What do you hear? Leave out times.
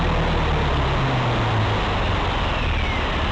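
Align T-Rex 450 electric RC helicopter heard from its own onboard camera: a loud, steady rotor hum with dense rushing noise as it flies low.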